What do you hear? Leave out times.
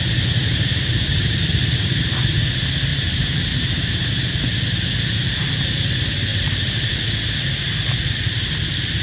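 Steady, shrill chorus of insects holding unbroken high notes, over a low steady rumble.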